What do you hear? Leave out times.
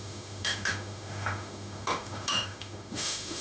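Ground spices (turmeric, coriander and red chilli powder) frying in hot oil in a nonstick kadhai, stirred and scraped with a spatula.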